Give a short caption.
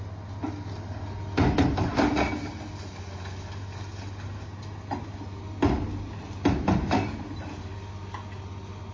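Liebherr 954 crawler excavator's diesel engine running steadily, with about six short, loud bursts of impact noise from the hydraulic breaker demolition work.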